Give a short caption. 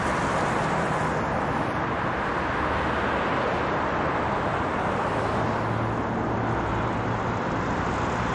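Road traffic on a multi-lane city road.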